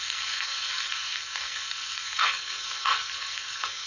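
A congregation clapping: an even hiss of many hands, with two sharper claps standing out a little after two seconds and at about three seconds in.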